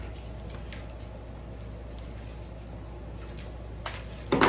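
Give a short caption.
Scattered clicks and knocks from a ceramic mini wax warmer and its plug and cord being handled as it is plugged in.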